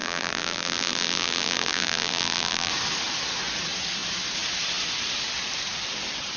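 Steady rushing outdoor background noise, a little louder about two seconds in and easing off toward the end.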